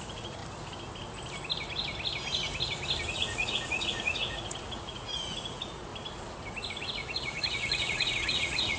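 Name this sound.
wildlife chirping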